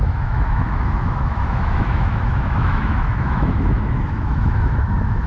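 Wind rumbling on the microphone, with tyre noise from traffic on the neighbouring highway bridge; the traffic hiss swells briefly in the middle as a car passes.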